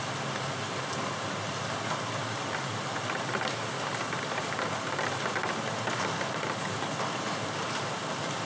Ave, Ridgewood, NY, USA - Gentle rain, Ridgewood
New York, USA